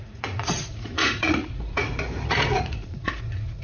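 Pressure cooker being opened after cooking: a series of sharp metal clinks and knocks from the lid and pot, about eight, spread unevenly.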